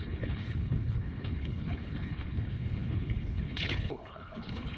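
Wind rumbling on the microphone, steady and low. About four seconds in comes a short splash as the small black sea bass is tossed back into the water, and the wind noise drops away right after.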